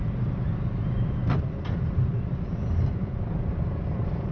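Rocky Mountain Construction wooden roller coaster train running along its track, a loud steady rumble mixed with wind rush, with two brief sharp sounds about one and a half and two seconds in.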